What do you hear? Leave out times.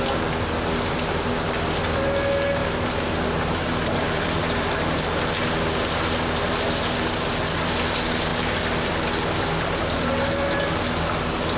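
Rohu fish steaks frying in hot oil in a steel kadai, a steady dense sizzle, with a few sharp taps as the pieces are turned with a spatula. A steady low hum runs underneath.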